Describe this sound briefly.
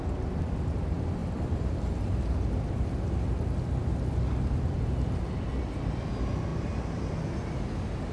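Sound-designed city ambience built from effects only: a steady low rumble of traffic and vehicles.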